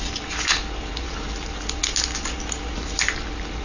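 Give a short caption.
Wet mouth and hand sounds of eating raw red shrimp: scattered small clicks and squelches of peeling and chewing.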